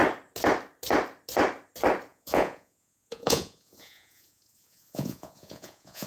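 Kitchen knife chopping watermelon on a cutting board: a steady run of strokes about two a second that stops about two and a half seconds in, one more stroke shortly after, then a softer scraping and shuffling near the end.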